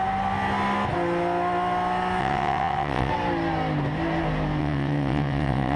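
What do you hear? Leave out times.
BMW M3-GTR race car engine heard loud from inside the cockpit at racing speed. Its note climbs slowly in each gear and steps abruptly at each gear change, several times over.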